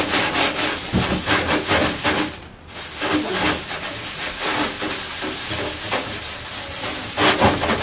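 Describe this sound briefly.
Damp sponge with baking soda scrubbing built-up grease off a stainless steel stovetop, in quick repeated back-and-forth strokes.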